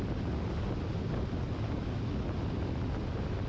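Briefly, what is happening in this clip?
Heavy wind rush on the microphone over the low, steady drone of a Harley-Davidson Sportster XL1200R's V-twin engine cruising at a constant speed, with no change in revs.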